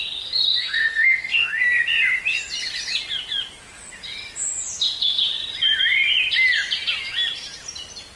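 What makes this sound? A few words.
bird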